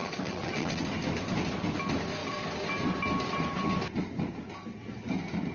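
A band of large metal barrel drums beaten together in a fast, driving rhythm, with a thin high steady tone sounding on and off above the drums. About three and a half seconds in, the sound changes abruptly while the drumming goes on.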